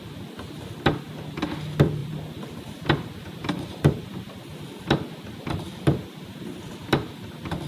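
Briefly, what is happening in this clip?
Wooden skeleton clock, the 1985 Kastner Woodcraft Phoenix kit, ticking.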